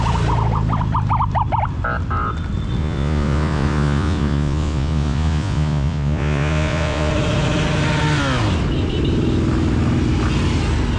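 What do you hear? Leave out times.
A procession of motorcycles, trikes and scooters riding past close by, their engines running and revving one after another.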